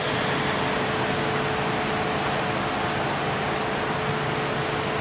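Steady background hiss with a constant low hum, with one short click about a fifth of a second in.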